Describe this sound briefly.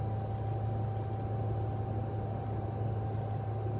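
Jet aircraft on an airport apron running steadily.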